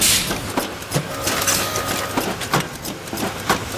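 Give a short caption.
Automated folding-ruler production machinery running, with irregular mechanical clicks and clacks.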